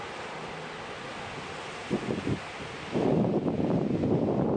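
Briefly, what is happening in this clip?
Steady hiss of wind and light surf.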